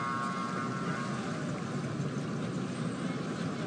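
Steady background street ambience, a low even rumble like distant traffic, with a faint held tone in the first second.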